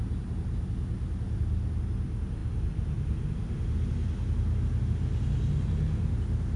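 Loud, steady low rumble with a faint hum in it.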